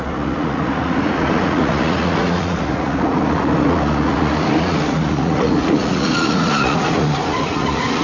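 A Tosaden streetcar running along street-embedded rails toward the listener and passing close by, its wheels and running gear rumbling, mixed with cars and a small truck driving past on the road alongside. The noise grows over the first couple of seconds and then holds, and a thin high whine joins in as the tram draws near.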